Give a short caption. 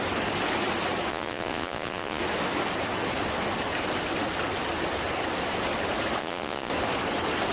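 Mountain stream rushing over boulders and splashing down small cascades: a steady, unbroken rush of water.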